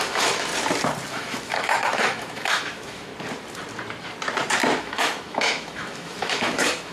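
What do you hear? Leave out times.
A power tool and its accessories clatter and knock as they are packed into a hard plastic impact-wrench case. Later comes a run of louder sharp snaps as the case is shut and latched.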